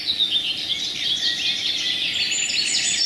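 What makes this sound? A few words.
songbirds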